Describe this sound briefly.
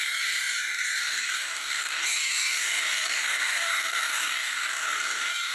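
The twin .26 nitro engines of a Hot Bodies GTX2 radio-controlled truck running and revving up and down, their high-pitched note rising and falling as the throttle changes.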